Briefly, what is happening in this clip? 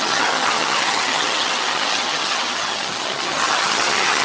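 Road traffic passing on a wet, slushy road: tyres hissing on the wet surface.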